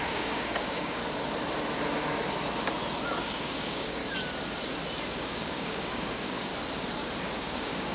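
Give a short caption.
Steady, high-pitched chorus of insects shrilling without a break, with a couple of faint short chirps.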